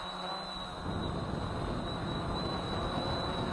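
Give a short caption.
Walkera Voyager 3 quadcopter's motors and propellers heard from its onboard camera: a steady loud rush with a thin, constant high whine over it.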